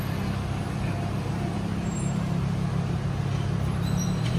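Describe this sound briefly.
Car engines in slow city traffic, with a low steady engine drone.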